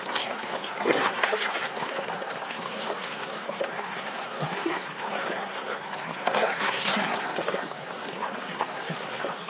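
Gold pan of creek gravel being swirled and dipped in a flowing creek: water sloshing and trickling in and over the pan, with a couple of louder swishes, over the steady run of the creek.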